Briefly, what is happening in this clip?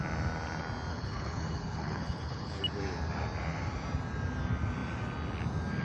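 Distant E-flite J-3 Cub radio-control model plane passing overhead: the thin, slightly wavering whine of its electric motor and propeller, over a low rumbling noise.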